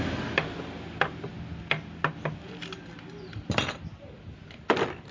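Sharp metallic clicks and knocks of motorcycle engine parts being handled around the cylinder block and crankcase, scattered through, loudest in a short cluster about three and a half seconds in and another just after five. A steady engine hum fades out at the start.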